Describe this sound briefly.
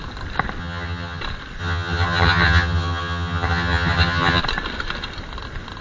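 Mountain bike riding fast down a dirt singletrack: tyre noise on the trail with irregular knocks and rattles as the bike hits bumps.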